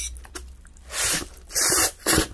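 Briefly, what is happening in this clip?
Close-miked eating: a mouthful of noodles slurped in and chewed.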